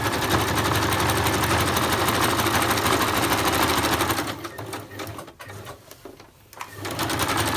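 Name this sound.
sewing machine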